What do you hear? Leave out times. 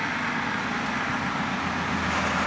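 Hoofbeats of a horse working on a sand dressage arena.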